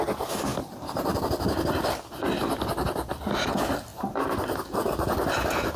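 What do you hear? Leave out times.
Crayon rubbing across paper in quick, faint scratchy strokes with short pauses between them, shading in colour.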